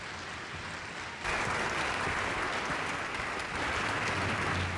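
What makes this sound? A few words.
applause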